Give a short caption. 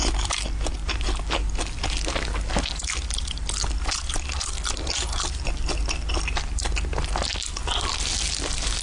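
Close-miked crunching and chewing of a crispy chicken wing, with many quick, irregular crackling bites. A steady low hum runs underneath.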